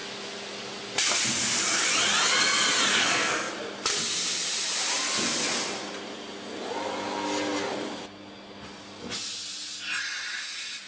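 Routech OIKOS CNC timber-beam machining centre cutting into a wooden beam. There are four loud, noisy cutting passes, the first two the loudest, some with a tool whine that rises and falls in pitch, over a steady machine hum. Only the hum remains near the end.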